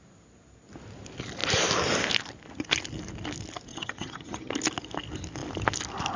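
Close-miked eating of schezwan noodles. After a second of faint hiss, a loud noisy bite about one and a half seconds in is followed by steady chewing with many sharp wet clicks and crackles.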